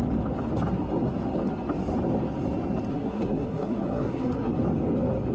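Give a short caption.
Keisei Evening Liner train running on the Keisei Main Line, heard from inside the front car.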